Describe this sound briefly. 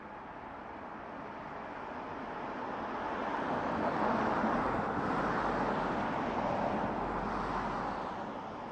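Jet engine roar of a C-17 Globemaster III's four turbofans as it flies low past, swelling and fading.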